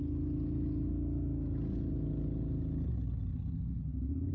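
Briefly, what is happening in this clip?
Off-road vehicle engine running under changing throttle, its pitch rising and falling again and again as it is ridden, with a few short knocks.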